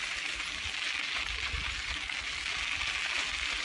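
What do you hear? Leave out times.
Bicycle riding on a dirt trail: a steady crackling hiss from the tyres, with wind buffeting the microphone in low, uneven gusts.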